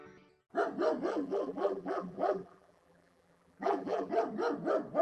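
A dog barking in quick, short barks, about four a second, in two runs separated by a pause of about a second.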